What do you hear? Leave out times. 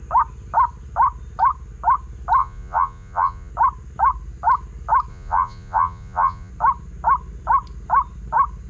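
White-breasted waterhen (ruak-ruak) call played through a homemade horn loudspeaker as a lure.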